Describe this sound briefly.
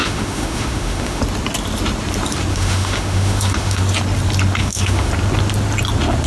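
Close-up chewing of a crispy chicken sandwich, with soft crunches and wet mouth clicks scattered irregularly through the chewing.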